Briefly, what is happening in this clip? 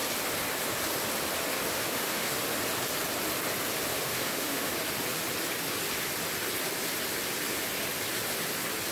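Heavy rain falling steadily at night, with rainwater pouring off the roof edge in streams, an even rushing hiss.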